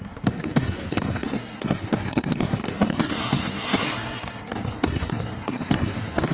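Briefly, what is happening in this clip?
Fireworks finale: a dense, continuous barrage of aerial shell bursts and crackling.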